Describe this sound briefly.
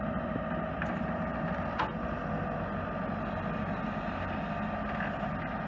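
Diesel engine of a 2005 New Holland backhoe loader running steadily while the backhoe boom and bucket are worked, with about six sharp metallic clunks spread through.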